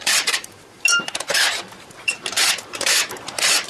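Steel bolts clinking and rattling against a round metal parts tray as they are dropped in and handled, heard as about seven short clatters with a couple of brief high-pitched clinks.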